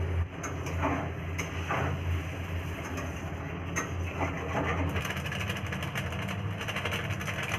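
Kitchen cooking noises: light clicks and scrapes of a spoon against metal pots over a steady low hum, getting busier near the end.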